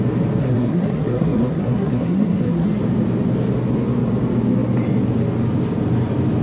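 ProTemp Sun-Stream PT-70-SS 70,000 BTU radiant kerosene heater running lit: a steady hum of its blower fan and burner, with a few low tones held level throughout.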